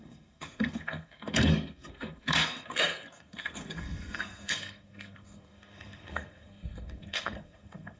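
Hard plastic parts of a Dyson Big Ball canister vacuum cleaner being handled, with a few sharp clicks and knocks (the loudest about one and a half and two and a half seconds in) and rustling of its paper and plastic packaging. The vacuum is not running.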